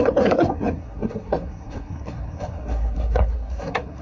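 Battery box cover on a 2006 Freightliner Columbia scraping and knocking as it is handled and slid off: a quick flurry of scrapes in the first second, then scattered sharp knocks, with a low rumble about three seconds in.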